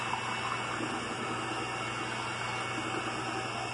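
Electric hand mixer running steadily, its beaters churning soft mashed bananas in a stainless steel pot to work them smooth for a banana mash.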